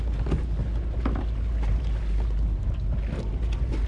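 Wind rumbling on the microphone over water sloshing around a small boat, with irregular splashes and knocks as a cast net full of fish is hauled over the bow.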